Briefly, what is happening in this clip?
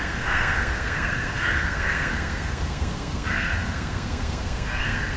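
A crow cawing faintly, over and over.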